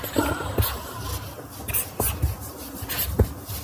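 A stylus writing on a tablet screen: light scratching strokes broken by several sharp taps, with a low steady hum underneath.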